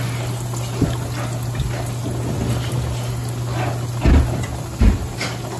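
Breaded pork cutlets sizzling steadily in shallow canola oil in a frying pan, with a few short knocks of metal tongs; the loudest comes about four seconds in.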